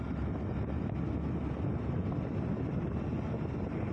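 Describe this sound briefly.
Wind rushing over the microphone of a moving two-wheeler, mixed with its engine running, the engine note shifting in pitch now and then.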